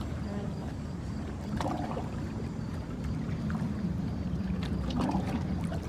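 Lake water lapping and trickling among shoreline rocks, faint and steady, with a low rumble and a few soft clicks.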